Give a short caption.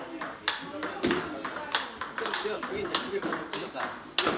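Table tennis ball being struck by paddles and bouncing on the table in a rally: a quick, irregular series of sharp clicks.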